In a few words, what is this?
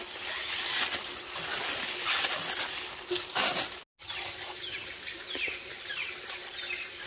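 cloth rubbing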